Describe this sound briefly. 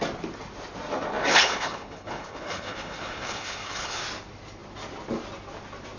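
Cardboard box sliding up and off polystyrene foam packing: cardboard rubbing and scraping on foam, with scattered knocks.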